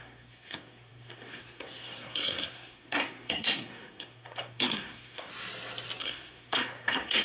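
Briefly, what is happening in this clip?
Four-jaw lathe chuck being adjusted by hand with a chuck key.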